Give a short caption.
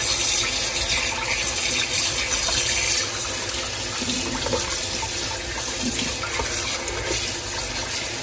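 Wet squishing as raw chicken is rubbed with olive oil between plastic-gloved hands in a glass bowl.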